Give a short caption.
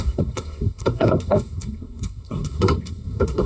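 Irregular knocks, clicks and rubbing as a nylon handline is hauled in hand over hand against a small wooden boat, a hooked red grouper on the line, over a low steady rumble.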